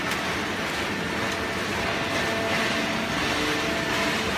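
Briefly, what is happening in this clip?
Fully automatic horizontal hydraulic baling press running.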